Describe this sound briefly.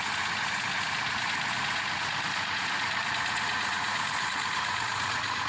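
Engine of a red International Harvester tractor running steadily at low speed as it slowly pulls a loaded wagon.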